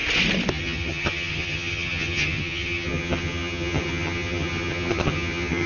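An engine runs under load, pulling a tree stump out by steel cable and pulley. Its low rumble grows about two and a half seconds in, with scattered sharp cracks and pops as the roots tear free of the ground.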